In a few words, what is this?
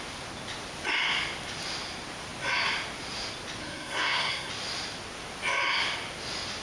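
breathing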